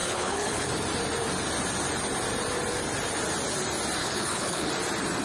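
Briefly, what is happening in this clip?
Pressure washer jet spraying water onto a truck cab: a steady, loud hiss of water.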